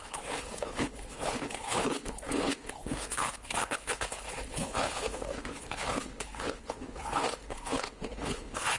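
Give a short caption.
Close-miked biting and chewing of chunks of freezer frost: a dense, irregular run of crisp crunches that keeps going without a break.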